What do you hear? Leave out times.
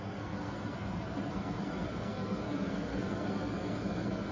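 Steady cabin noise of a Boeing 747-8 airliner in flight: an even rush of air with a low hum from the engines underneath.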